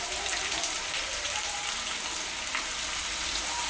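Fish slices shallow-frying in hot oil in a non-stick pan: a steady sizzle with scattered crackles and pops, and a louder burst of sizzling near the end as another slice goes into the oil.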